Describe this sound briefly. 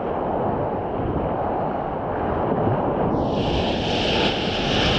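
Ocean water sloshing around a camera held at water level, with surf and wind buffeting the microphone in a dense, low rumble.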